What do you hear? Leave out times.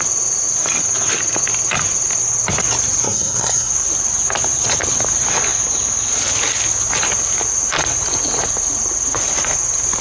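A steady, high-pitched insect trill, with irregular sharp taps and knocks scattered through it.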